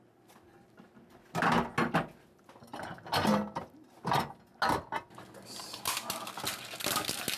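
Dry rice paper sheets snapped and crumbled by hand, crackling in several sharp bursts, then a denser run of crisp crackling near the end.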